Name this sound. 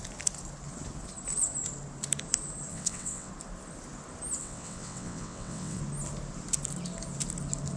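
bird feeder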